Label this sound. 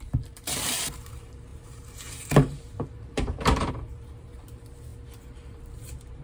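ice cubes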